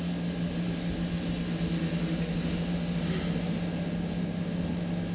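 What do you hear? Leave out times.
Window air conditioner running with a steady low hum.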